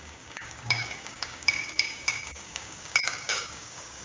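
Chopped ginger going into hot oil and ground spices in a non-stick frying pan: a low sizzle, about eight sharp ringing clinks of the small glass bowl and wooden spatula against the pan, and stirring. The sizzle grows louder near the end as the ginger fries.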